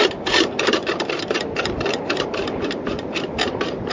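Small metal clicks, taps and scrapes, several a second at an uneven pace, as M8 hex bolts are fitted into the frame of a folding steel solid-fuel pocket stove of the Esbit type.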